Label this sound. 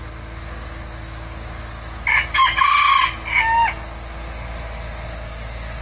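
junglefowl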